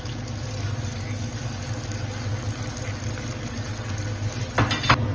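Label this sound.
frying pan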